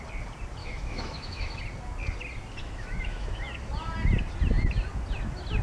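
Birds chirping and singing, many short calls and sliding notes, over a low rumble that swells about four seconds in and again near the end.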